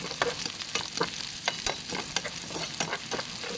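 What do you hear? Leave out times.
Sliced onions and garlic sizzling in hot oil in a pan, a steady hiss.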